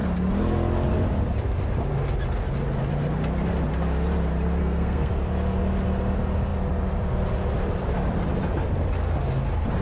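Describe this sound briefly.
Turbocharged Polaris RZR side-by-side engine under way on a dirt trail, heard from inside the cab.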